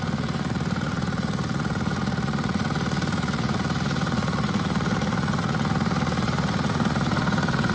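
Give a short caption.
BCS 853 walk-behind tractor's diesel engine running steadily at about one-third throttle, driving a 71-inch dual-action (duplex) sickle bar mower through hay. The sound grows gradually louder as the machine comes closer.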